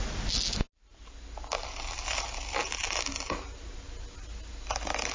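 Snail eating: crackling and rasping as it scrapes at its food with its radula. A louder passage cuts off abruptly about half a second in, then quieter crackles follow with a few sharper clicks.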